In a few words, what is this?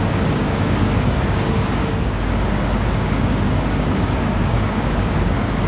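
factory machinery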